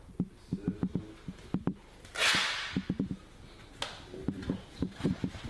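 Long paper strips being unrolled and shaken out by hand, with one loud rustling swish about two seconds in, among repeated soft low thumps and knocks.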